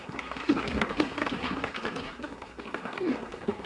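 Pancake batter sloshing and rattling inside plastic squeeze bottles as several are shaken hard at once, mixing food colouring into the batter.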